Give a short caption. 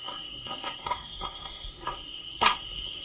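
Crickets chirping in a steady, continuous trill, with a scatter of light clicks and knocks.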